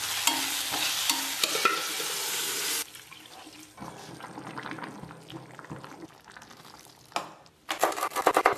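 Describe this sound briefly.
Onion-tomato masala sizzling and being stirred in a steel pot, in a series of short clips cut together. A quieter simmering stretch follows.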